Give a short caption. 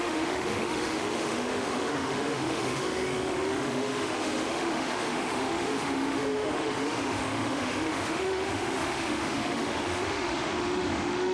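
Pro Stock dirt-track race cars' V8 engines running at racing speed around the oval. It is a loud, steady engine drone whose pitch wavers up and down as the cars lift and get back on the throttle.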